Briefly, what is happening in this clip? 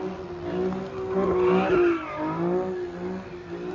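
A car engine held at high revs while its tyres squeal through a donut, the pitch wavering with the throttle.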